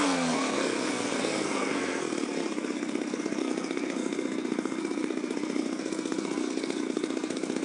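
Model airplane engine throttled back from a high-revving run: the pitch falls sharply in the first second, then it settles into a steady, pulsing idle.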